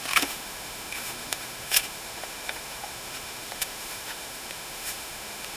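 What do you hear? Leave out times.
Knife whittling a wooden stick: scattered short scraping cuts and clicks.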